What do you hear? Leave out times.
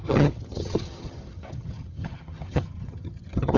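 Gravel-surfaced flat roofing being torn off with a roofing fork: irregular scrapes, knocks and crunching of loose gravel, with footsteps on the gravel.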